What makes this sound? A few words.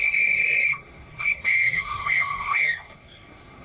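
flute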